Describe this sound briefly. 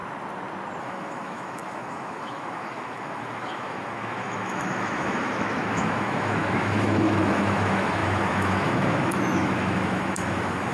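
Outdoor ambience.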